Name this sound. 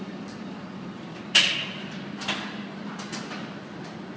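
metal clank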